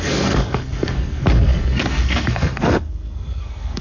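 Muffled rustling and knocking on a covered phone microphone, with a heavy thump about one and a half seconds in and another about three seconds in, after which the rustling falls quieter.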